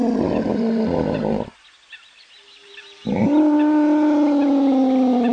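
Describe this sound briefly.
Recorded dinosaur roar sounding for an Allosaurus model.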